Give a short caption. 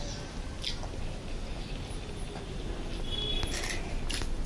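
A toddler biting into and chewing a crispy waffle-patterned snack.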